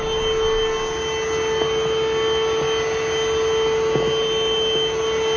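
Easine by iLife H55 cordless stick vacuum running with its motorized floor head: a steady whine over a soft rush of air, with a few faint ticks.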